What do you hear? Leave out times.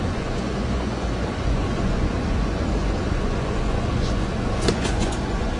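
Steady engine and road noise inside the cab of a moving Toyota van.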